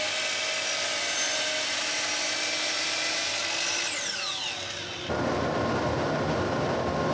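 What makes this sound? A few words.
table saw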